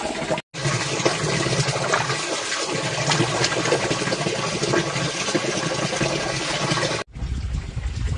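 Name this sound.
water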